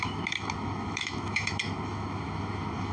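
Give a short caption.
Cranberry juice being handled and poured from a carton into a pan.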